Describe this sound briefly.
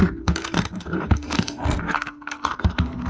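Plastic LEGO bricks and Technic parts being handled and pressed together: an irregular run of sharp plastic clicks and taps.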